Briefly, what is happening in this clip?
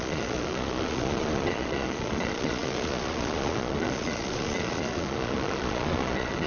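Kintetsu limited express train (22000, 12200 and 12400 series cars coupled) pulling away from a platform.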